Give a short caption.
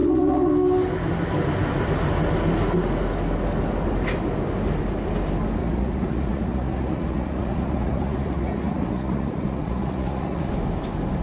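Narrow-gauge toy train running, heard from a coach window: a steady rumble of wheels and coach as it runs close past a diesel locomotive and coaches on the next track.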